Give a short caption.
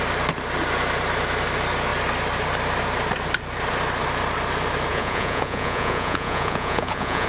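MAN truck's diesel engine idling steadily.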